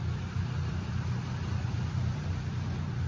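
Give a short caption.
Engines of waiting cars and motorcycles idling together: a steady low rumble.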